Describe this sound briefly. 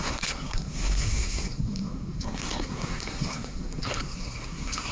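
Footsteps crunching through dry leaf litter, with rustling and handling of a spinning rod, heard as a run of irregular crackles and clicks.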